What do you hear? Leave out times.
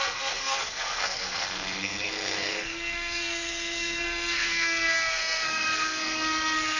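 Dremel rotary tool whining at high speed as it cuts through a length of drain-snake cable.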